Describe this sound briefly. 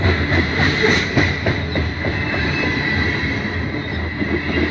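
Freight train of covered hopper cars rolling past close by: wheels rumbling and clattering over the rails, with a thin steady high ring.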